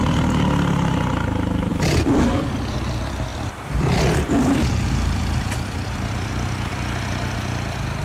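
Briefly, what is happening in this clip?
Bengal tiger roaring and growling over and over: deep rumbling calls broken by short pauses.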